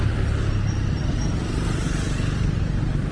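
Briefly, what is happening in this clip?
City street traffic.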